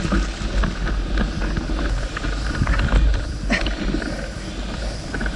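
Wind buffeting the microphone with a steady low rumble, over irregular clicks and rattles from a mountain bike moving over rough ground.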